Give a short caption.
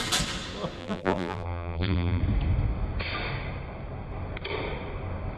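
A four-wheel golf ball launcher in the lab firing.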